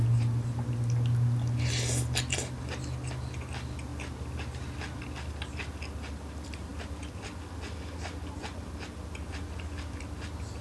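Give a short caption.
A person chewing stir-fried vegetables with many small wet mouth clicks, and now and then a tap of wooden chopsticks in a frying pan.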